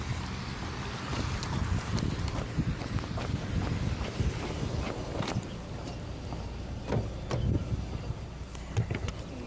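A car driving slowly on wet pavement: a steady low engine and road hum with tyre noise, broken by scattered knocks and bumps, a few sharper ones in the last three seconds.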